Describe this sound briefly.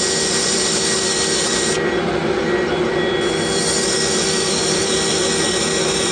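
Lathe spinning a cast-resin blank while a hand-held turning tool cuts it, peeling off long ribbons of resin shavings: a steady scraping hiss over the running lathe.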